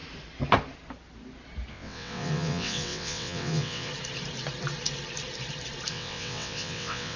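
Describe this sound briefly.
A few sharp knocks.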